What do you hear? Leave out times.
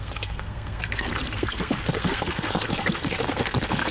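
River water splashing and trickling as a small pottery jar is washed by hand in the shallows.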